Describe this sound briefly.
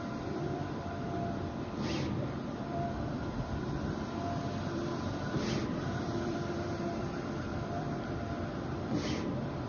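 A Jade eco-solvent large-format printer with four Epson i3200 print heads running a print job.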